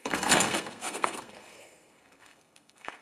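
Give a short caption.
Rustling and scattered clicks of something being handled.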